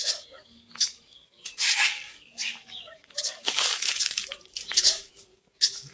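A string of short hissing noise bursts at an uneven pace, about two a second, each starting sharply and fading. A faint steady tone sits underneath in the second half.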